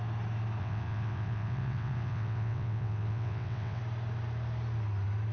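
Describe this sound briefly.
Komatsu bulldozer's diesel engine running steadily.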